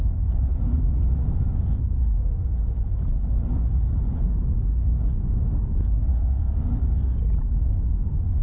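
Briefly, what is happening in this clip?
Steady low rumble of a car driving, engine and tyre noise heard from inside the cabin, with a few light ticks.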